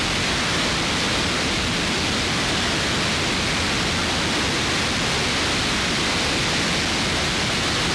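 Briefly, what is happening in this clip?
Steady, loud rush of airflow over a camera mounted on a light aircraft's wing in flight.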